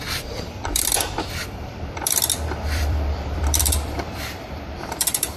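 Ratchet wrench clicking in four short bursts as it is swung back on a puller's forcing screw. The puller is drawing out a vacuum pump cap that is stuck in tight.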